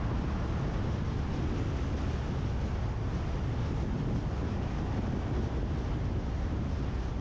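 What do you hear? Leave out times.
A car driving along, with wind buffeting the microphone over road noise: a loud, steady low rumble that never lets up.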